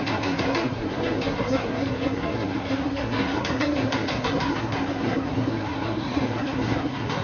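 Electric areca nut cutting machine running: a steady motor hum with rapid, irregular clicking from the cutting mechanism.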